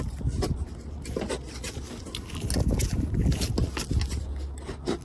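Hands working in a car's engine bay: irregular clicks, taps and light scrapes as plastic hoses, a vacuum line and a wiring harness are handled and routed.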